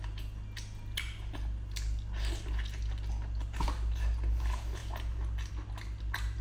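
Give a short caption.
Close-up eating sounds of large sea snail (conch) meat being pulled from its shell, bitten and chewed: irregular wet smacks, squelches and clicks, over a steady low hum.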